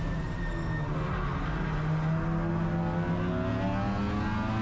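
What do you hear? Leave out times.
Ford Focus Mk2 race car's engine running hard on track, its pitch climbing and falling with revs and gear changes.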